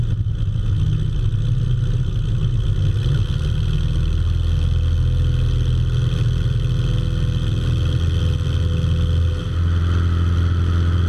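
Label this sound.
airplane engine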